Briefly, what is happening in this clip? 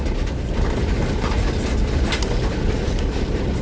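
Steady low rumble of a van's engine and road noise, heard inside the cab while it drives along a dusty dirt track, with a few light knocks or rattles.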